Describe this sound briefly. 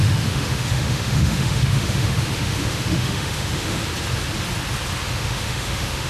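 Rolling thunder rumbling in long low waves over steady rain.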